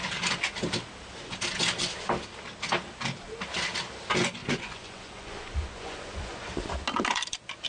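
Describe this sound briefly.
Small hard plastic toy-train parts being handled on a desk: irregular clicks and taps.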